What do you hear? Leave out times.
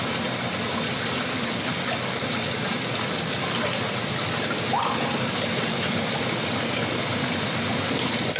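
A steady, even rushing hiss like running water.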